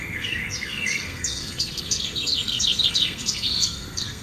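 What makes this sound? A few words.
birdsong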